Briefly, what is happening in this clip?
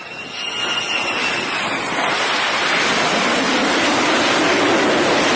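F-35C's F135 turbofan jet engine: a high whine falling slightly in pitch on final approach.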